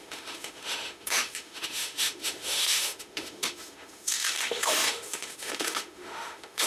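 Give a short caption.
Masking tape being pulled off the roll and torn into strips, with a hand rubbing the strips flat: several short tearing sounds.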